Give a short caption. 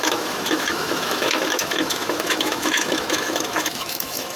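A rubber fuel hose and its clamp being worked off the metal fuel line at the gas tank's sending unit by hand: irregular light clicks, taps and rubbing.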